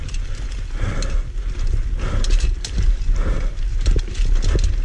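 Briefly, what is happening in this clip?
Single-speed mountain bike ridden along a dirt singletrack trail: wind rumbling on the microphone, with a steady run of clicks and knocks from the bike rattling over bumps and roots.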